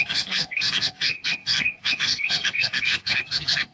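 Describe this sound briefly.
Bird-lure recording of agitated sooty-headed bulbuls chattering, mixed with other bulbul calls. It is a dense run of fast, repeated chirps.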